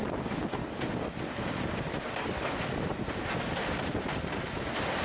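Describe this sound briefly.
Heritage steam train running downhill behind steam locomotive 53808, heard from an open carriage window: wheels clicking irregularly over the rail joints over a steady rushing noise.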